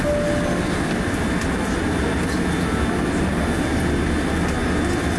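Steady low cabin rumble of a Boeing 787-10 taxiing after landing: its Rolls-Royce Trent 1000 engines at taxi power and the landing gear rolling over the taxiway, heard from inside the cabin.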